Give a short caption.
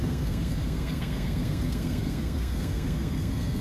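Jet airliner's engines running steadily while the plane taxis, heard inside the cabin as an even, low rumble that neither rises nor falls.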